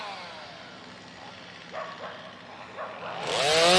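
A gas chainsaw revs up about three and a half seconds in and runs loud and steady at high speed, cutting storm-downed branches. Before it, a faint whine rises and falls in pitch, and two small knocks sound.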